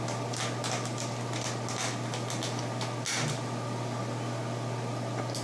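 Small screwdriver clicking lightly against screws and the metal frame of a laptop screen while it is fastened in: a scatter of faint ticks, then one sharper click about three seconds in.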